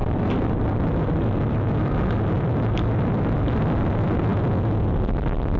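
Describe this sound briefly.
Jet airliner at takeoff power, heard from inside the cabin: a loud, steady engine roar with a deep rumble, and a few short knocks and rattles from the cabin.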